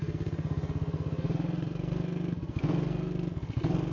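The single-cylinder four-stroke engine of a 2015 Coolster 125cc ATV chugs at low revs, then revs up about one and a half seconds in and is held on the throttle, dipping briefly twice. It is straining under the load of towing a dead Honda 300EX and lacks the power to pull it.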